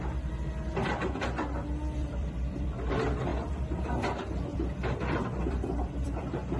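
Sany SY135C excavator's diesel engine running with a steady low throb while the boom, arm and bucket work, with several sharp clunks and creaks from the bucket linkage as it curls and moves.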